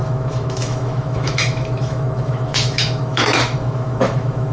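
Several short clicks and plastic crinkles, with one sharper snap about halfway through, from handling plastic trading-card sleeves and holders.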